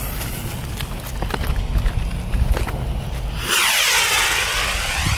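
Butterflies Rocket bottle-rocket firework: its fuse fizzes faintly for about four seconds, then the rocket takes off with a loud rushing hiss that fades over a second or two.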